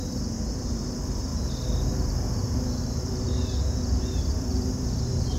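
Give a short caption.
Steady high-pitched chorus of crickets and other insects, with a low rumble underneath.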